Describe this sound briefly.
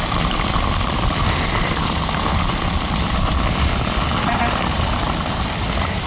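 Catfish fillets deep-frying in hot oil, a steady sizzle, over a fluctuating low rumble of wind on the microphone.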